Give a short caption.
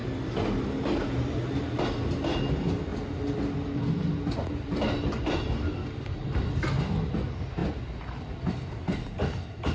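A 211 series electric train departing at close range.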